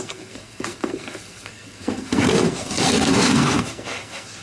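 A solid-steel roller and its fan belt being handled on a frame of bench-mounted casters. A couple of light clicks come first. From about two seconds in there is a rough metallic rumble lasting about two seconds.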